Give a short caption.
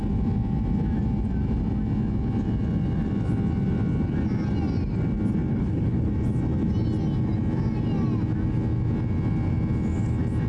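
Boeing 737-800's CFM56-7B26E turbofan engines at takeoff thrust, heard from the cabin during the takeoff roll and lift-off: a deep steady rumble with steady whining fan tones over it.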